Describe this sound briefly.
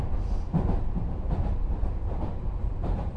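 Meitetsu 4000 series electric commuter train running between stations, heard from inside the car.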